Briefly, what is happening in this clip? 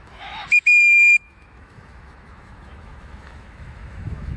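Loud blasts on a whistle at one steady high pitch.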